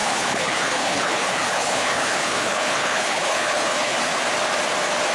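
Steady rushing noise of pool water, with a faint steady hum coming in about halfway through.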